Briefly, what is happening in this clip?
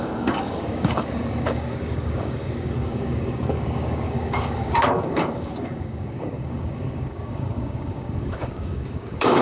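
Steady low hum of machinery running, with a few light taps and knocks on the excavator's steel body panels.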